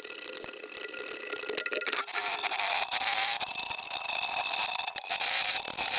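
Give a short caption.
A hand file scraping along the edge of a guitar fretboard, trimming the white plastic binding flush in repeated strokes.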